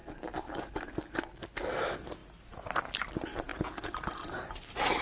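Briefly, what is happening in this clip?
Close-miked eating sounds: chewing and biting, wet mouth noises, and chopsticks clicking against a ceramic bowl held to the mouth.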